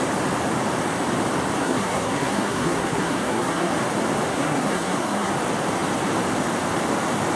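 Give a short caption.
Fast mountain river running over rocks: a loud, steady rush of white-water rapids.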